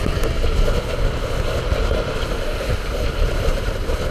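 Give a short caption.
Strong Force 6 to 7 wind buffeting the microphone over the rush of water past the hull of a sailing yacht under way.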